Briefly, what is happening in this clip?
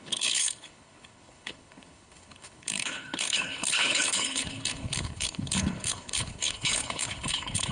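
Socket ratchet wrench clicking rapidly in runs as a bolt is tightened down through a galvanized steel post base into a concrete slab, with short pauses between runs.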